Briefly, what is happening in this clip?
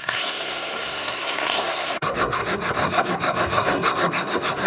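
An angle grinder works the steel knife blade, its whine sliding up and down in pitch.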